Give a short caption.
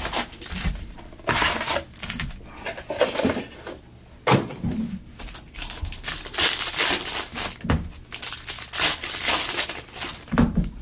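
Foil packs of Panini Contenders Football trading cards being torn open and crinkled by hand, in irregular bursts of tearing and rustling.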